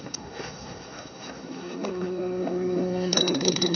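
Spinning reel being wound on a hooked fish, giving a fast run of sharp clicks near the end. Under it, a steady motor hum comes in about halfway through and grows louder.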